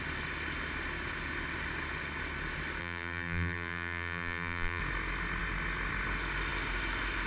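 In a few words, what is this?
paramotor engine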